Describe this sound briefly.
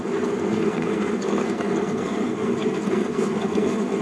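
Cow dung log making machine running steadily, a loud even mechanical hum as it extrudes a continuous log of compressed cow dung through its nozzle. A few short sharp knocks stand out over the hum.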